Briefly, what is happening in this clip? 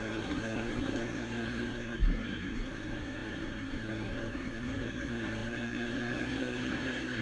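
YX pit bike's four-stroke engine pulling away and accelerating through the gears.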